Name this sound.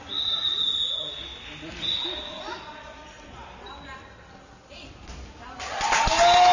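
whistle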